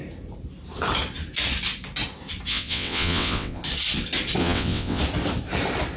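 Two corgis scuffling about on a hardwood floor over a blanket and toy: irregular short scrapes and clicks of paws and claws, with rustling of the blanket.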